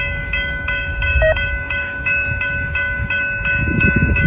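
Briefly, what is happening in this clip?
A loaded freight train of tank cars rolling steadily past, its wheels rumbling on the rails with a few heavier swells. A steady high ringing tone runs over the rumble.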